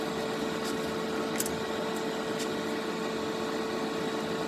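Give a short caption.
Steady room hum with a constant mid-pitched tone and a faint hiss, with a few faint clicks.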